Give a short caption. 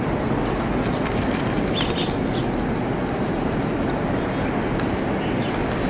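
Small songbirds giving short, high chirps in a few scattered bunches over steady outdoor background noise.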